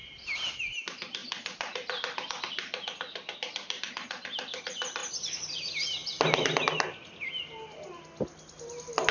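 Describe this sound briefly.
Small birds chirping in short repeated phrases, over intermittent scraping and tapping of a small metal hand trowel working sand.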